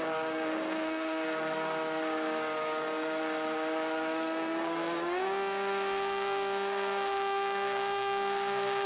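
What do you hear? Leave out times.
RC plane's motor and propeller whining steadily in flight, heard close up from the onboard camera, with wind rush underneath.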